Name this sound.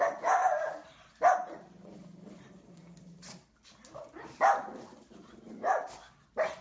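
dog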